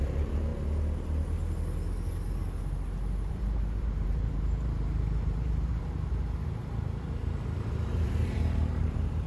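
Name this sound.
bus engine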